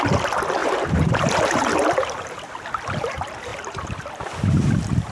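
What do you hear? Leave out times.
Stream flowing.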